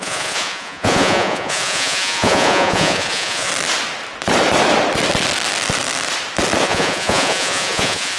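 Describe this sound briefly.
Aerial fireworks going off in quick succession: repeated sharp bangs of bursting shells with dense crackling in between.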